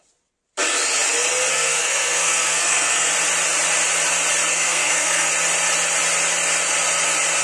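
Angle grinder rebuilt as a sugar-powder mill, its improvised metal blade spinning empty inside an enamel pot on a trial run. It switches on abruptly about half a second in, spins up, and runs steadily at full speed, its pitch dipping slightly near the end.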